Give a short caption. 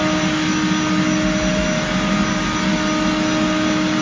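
A motor in car wash equipment runs loud and steady, a constant-pitched whine over a broad hiss, with no change in speed.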